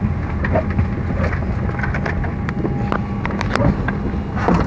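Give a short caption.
Steady low hum of a parked airliner's cabin, with scattered light clicks and knocks from passengers moving about the seats and aisle.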